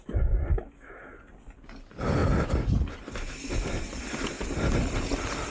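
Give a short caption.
Hardtail mountain bike riding down a rough dirt forest trail: tyres rolling over dirt, roots and rocks.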